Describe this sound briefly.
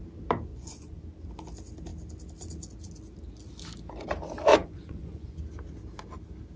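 Small plastic containers of glitter and sequins being handled and shaken out over a tray of slime: scattered short rustles, taps and clicks with quiet gaps between them.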